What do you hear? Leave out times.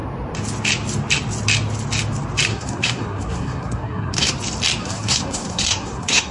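Hand-twisted salt and pepper grinder grinding over food.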